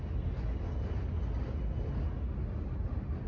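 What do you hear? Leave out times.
Vintage subway train running past close along a station platform: a steady, loud rumble of its cars on the rails.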